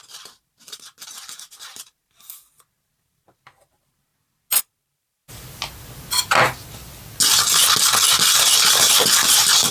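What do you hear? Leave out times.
Plastic tub being handled, with short bursts of scraping and crunching.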